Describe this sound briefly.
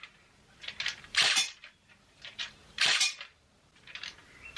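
HK416C electric airsoft replica (AEG) firing single shots on semi-auto, one sharp crack at a time.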